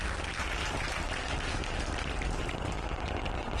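Falcon Heavy's rocket engines in ascent: a steady, deep rumble with a crackling edge.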